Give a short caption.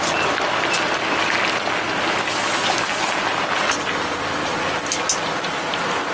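A large pot of water at a rolling boil, bubbling and hissing steadily as spaghetti cooks in a perforated steel pasta basket.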